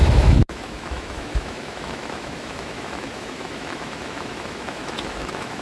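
Wind rushing over the microphone for the first moment, then after a sudden cut a steady soft hiss of light rain falling on a wet lane and foliage, with a few faint drips.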